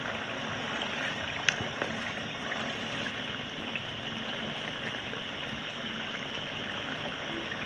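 Chicken karahi sizzling and bubbling steadily in its oil and tomato masala as it fries down, with one sharp click about one and a half seconds in.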